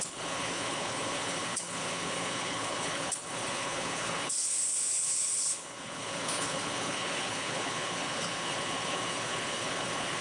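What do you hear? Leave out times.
Fiber laser welding station running with a steady machine hum, broken by four sharp clicks.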